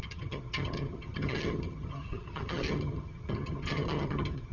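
Hooklift loading a steel waste container: irregular metallic clanks, clicks and creaks of the container and hook gear over the steady low drone of the truck's engine and hydraulics.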